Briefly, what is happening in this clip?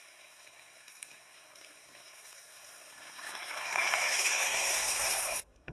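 Water poured into a pressure cooker of sautéed cassava, sausage and onion, sizzling and hissing on the hot food.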